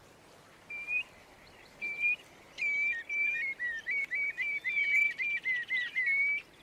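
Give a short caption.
Wading birds calling.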